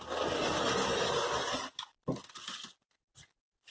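Rotary cutter slicing along a ruler edge through pieced cotton fabric on a cutting mat: one continuous cut of nearly two seconds, then a few short scraping strokes.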